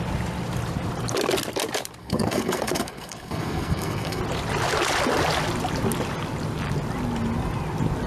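A quick run of sharp knocks and clatters around a plastic cooler about a second in, with the freshly caught snapper going into it. Behind it, small waves lap against shoreline rocks with wind on the microphone, swelling briefly about halfway through.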